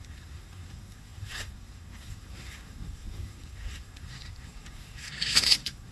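A cloth finds pouch rustling as it is handled and opened, then coins and other small metal finds clinking and jingling as they are tipped out, loudest about five seconds in, with a smaller clatter just after.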